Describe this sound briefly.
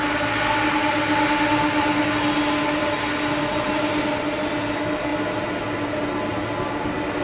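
Four turbofan engines of a taxiing Boeing 747-400 freighter running at taxi power: a steady jet whine of several held tones over a rushing hiss.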